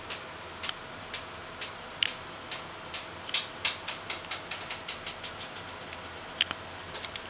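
A train of light, sharp clicks from the OWON HDS1022M-N handheld oscilloscope-multimeter as it is operated, about two a second, quickening to about four a second near the middle and then fading, with one louder click near the end.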